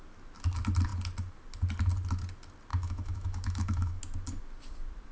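Typing on a computer keyboard: a run of key clicks as a web address is entered, under a low hum that comes and goes three times.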